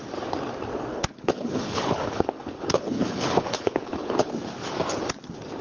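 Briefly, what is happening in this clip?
Lesli 'Royal Rain' firework shooting shot after shot without a break: many sharp bangs of launches and bursts over a dense crackling of bursting stars.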